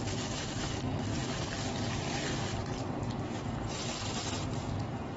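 Plastic packaging wrap crinkling and rustling as a small item is unwrapped by hand, dying down about four and a half seconds in.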